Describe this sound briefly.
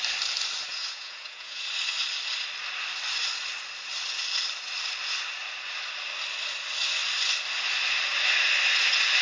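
Skis sliding down a packed-snow piste.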